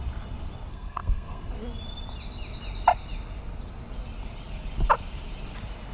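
Wild turkeys gobbling: three short calls about two seconds apart, with songbirds singing higher up in the background.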